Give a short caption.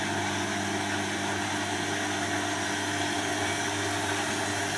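Beko WTB741R2A washing machine running with its drum spinning the load, a steady motor hum.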